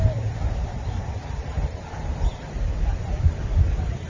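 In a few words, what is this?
insects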